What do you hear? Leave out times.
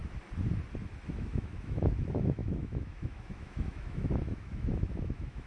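Irregular low rumbling buffets of air on the camera microphone, coming in uneven gusts throughout.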